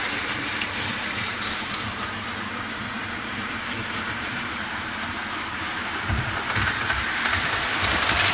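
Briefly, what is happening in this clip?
Hornby OO-gauge model trains running round a layout, a live-steam A4 Mallard and an electric-motored Raven Q6 hauling wagons: a continuous rushing clatter of wheels on track.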